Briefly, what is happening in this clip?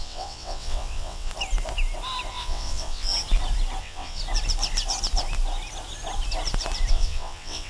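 Several birds chirp and call, over a continuous rapid low bubbling call. Underneath is a faint low rumble from a distant steam locomotive hauling a freight train up a gradient.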